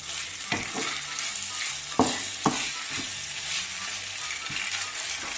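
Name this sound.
frying pan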